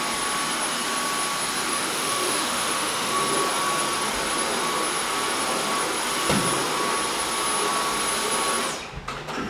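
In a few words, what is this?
vacuum cleaner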